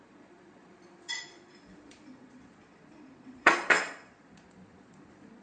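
Hard clinks: one ringing clink about a second in, then two sharp, louder clatters close together about four seconds in.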